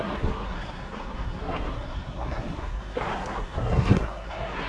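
Hooked smallmouth bass thrashing and splashing at the water's surface while being reeled in, in irregular small splashes with one louder splash about three-quarters of the way through.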